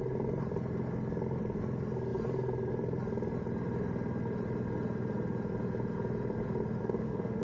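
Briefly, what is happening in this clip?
Motorcycle engine running steadily while riding at a cruising pace.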